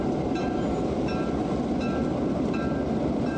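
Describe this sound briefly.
EMD SD9 diesel-electric locomotives, each with a 16-cylinder EMD 567 engine, passing slowly close by, engines running with a steady heavy rumble.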